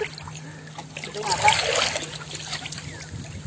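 Water lapping and trickling against the hull of a small paddled outrigger boat, with small splashes and a steady low hum underneath. A faint distant voice is heard about a second in.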